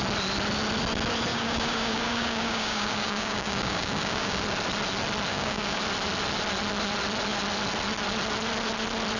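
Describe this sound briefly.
Loud drone of a multirotor's electric motors and propellers over a constant rush of air, as picked up by the craft's onboard camera.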